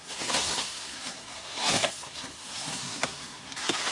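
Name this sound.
snow shovel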